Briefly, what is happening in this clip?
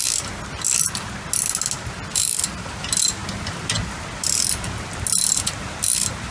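Socket ratchet wrench clicking in short runs as its handle is swung back and forth, working a brake caliper bolt loose.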